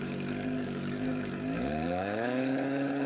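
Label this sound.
motorcycle engine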